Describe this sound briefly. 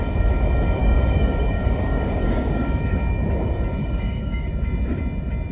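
Freight train container wagons rumbling past a level crossing while the crossing's warning bell rings steadily.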